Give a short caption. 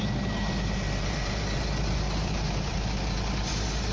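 Heavy truck and tractor diesel engines running steadily under load during a tow recovery of a stuck garbage truck.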